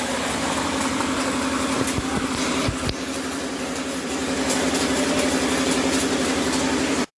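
A vehicle engine running steadily with an even, pulsing hum. The sound cuts out briefly near the end.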